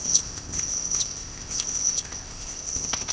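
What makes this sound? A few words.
insect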